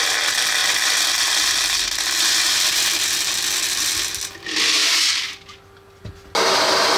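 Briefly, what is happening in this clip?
Wear-Ever Popcorn Pumper hot air popper running: a steady fan-motor hum with kernels popping in rapid, dense clicks.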